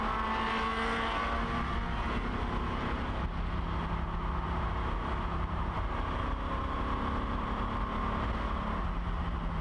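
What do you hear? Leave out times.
Race car engine heard from inside the stripped, caged cockpit at speed, loud and steady, its pitch climbing through the gears and dropping at each shift or lift, over heavy road and wind noise.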